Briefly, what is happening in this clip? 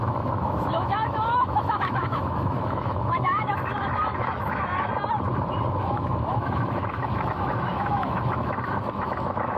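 Luge-style cart rolling fast down a wet paved track: a continuous rumble of wheels on the road mixed with wind on the microphone.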